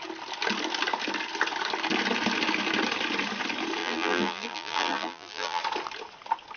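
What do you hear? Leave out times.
Water pouring steadily through a pond's drain opening as its clay plug is pulled out.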